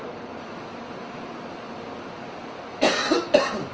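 A person coughs twice in quick succession about three seconds in, over a steady background hiss.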